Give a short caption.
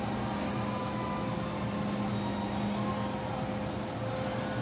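MTR Disneyland Resort Line M-train standing at the platform, its onboard equipment giving a steady hum with a low tone and a fainter higher whine.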